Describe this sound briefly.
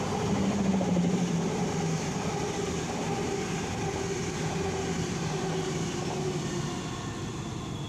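Class 43 HST diesel power car running into a station.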